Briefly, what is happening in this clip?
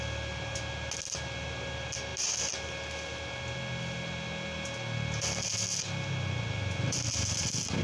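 Stick (arc) welding at about 80 amps on galvanized 1x1 steel tubing: about seven brief crackling bursts of the arc.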